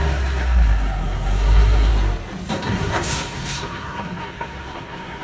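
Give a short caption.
Diesel engine of a heavy-haul tractor unit towing a bulldozer on a lowboy trailer, running with a steady low drone as it approaches.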